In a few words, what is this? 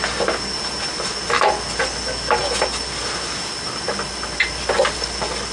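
plastic parts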